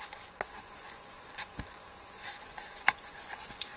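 A few scattered light clicks and taps with faint handling noise, the sharpest click about three seconds in.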